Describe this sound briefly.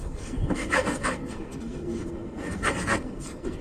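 Hands rubbing and crushing multani mitti (fuller's earth) clay into wet paste on a hard surface: soft scratchy rubbing.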